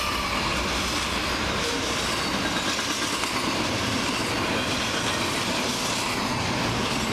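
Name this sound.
freight train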